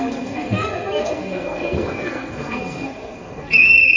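Children and adults chattering, then near the end one loud, high, steady whistle blast about a second long.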